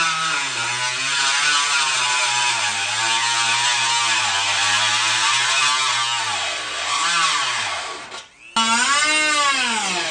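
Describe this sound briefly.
Corded rotary tool grinding into the steel fender sheet metal, its motor whine sagging in pitch as the bit bites and rising again as pressure eases.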